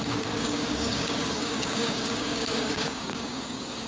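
A colony of Melipona stingless bees buzzing steadily over the exposed comb of an opened hive, a continuous hum that cuts off about three seconds in. A single sharp click follows.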